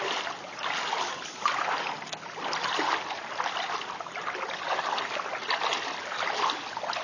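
Two people wading through shin-deep floodwater: a steady run of irregular splashes and sloshes as feet push through the water.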